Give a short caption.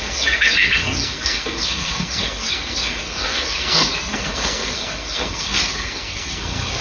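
Chickens clucking and chicks chirping in a pig pen.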